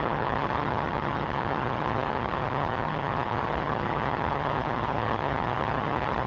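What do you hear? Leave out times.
Cessna 172 in steady cruising flight: an even, unchanging rush of wind and engine-and-propeller noise, heard from outside the cabin, with no change in power.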